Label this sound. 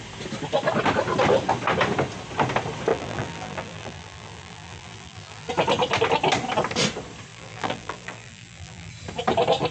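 goat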